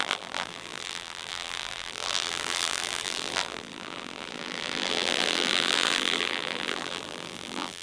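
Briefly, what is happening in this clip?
Big Boi Blower Pro dual-motor car dryer blowing a rush of air that blasts water off the car's body, the noise swelling and easing as the nozzle is moved.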